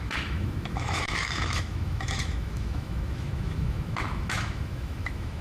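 A hammer knocking on the edge of a hardwood board laid on cold-patch asphalt in a driveway expansion joint, tamping the patch: two quick taps at the start and two more about three and a half seconds in. In between, a gritty scraping of the board and asphalt mix over the concrete.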